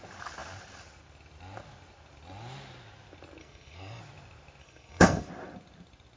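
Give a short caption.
Plastic wash tub being handled and set down on a wheeled cart.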